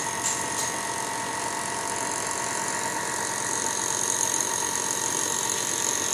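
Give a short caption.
Compressed-air spray gun spraying clear lacquer onto pallet-wood slats.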